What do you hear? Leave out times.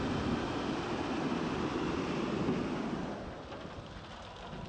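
Cobblestone sliding out of a tipped hydraulic dump trailer bed.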